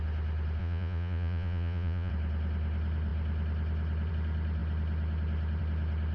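2005 Ford Super Duty's 6.0L Power Stroke V8 diesel idling steadily at about 1,175 rpm, heard from inside the cab. The turbo's variable-geometry vanes are being commanded but the engine builds no boost: the turbo is seized.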